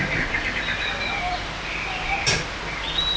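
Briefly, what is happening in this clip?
Recorded birdsong from a background nature-sounds track: many birds chirping in short, high calls throughout.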